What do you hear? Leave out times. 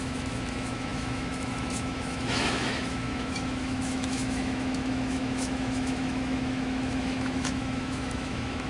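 Steady hum of a running machine.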